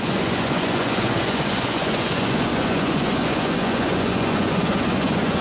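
MV-22 Osprey tiltrotors running, their turboshaft engines and proprotors making a steady, loud noise that cuts in suddenly just after the start.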